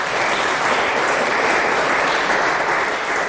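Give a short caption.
Audience applauding.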